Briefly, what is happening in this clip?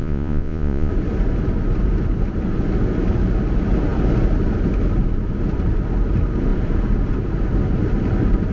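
Car driving at steady speed: constant low road noise with no change in pitch or level.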